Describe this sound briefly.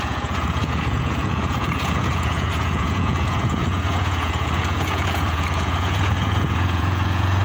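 Truck engine running steadily at low speed while the truck creeps down a steep dirt slope.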